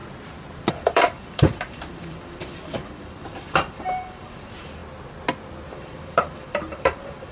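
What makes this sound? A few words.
kitchen utensils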